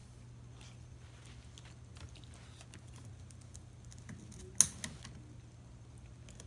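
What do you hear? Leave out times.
Irish terrier chewing a dry branched stick: scattered sharp cracks and snaps of wood as its teeth break bits off.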